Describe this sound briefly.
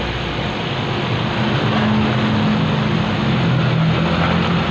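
Steady rushing hiss of an aquarium's aeration and water flow: air bubbles streaming up through the tank.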